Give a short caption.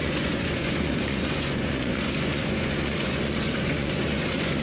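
Hose spray gun spraying water and foam onto a car's engine bay and front bumper, a hissing, splattering spray.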